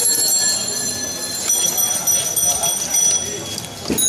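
A steel spoon clinking against an aluminium pot and plate, each click leaving a high metallic ring, over voices in the background.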